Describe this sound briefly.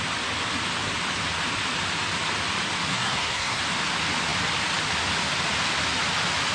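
Shallow rocky creek running over stone ledges and small cascades.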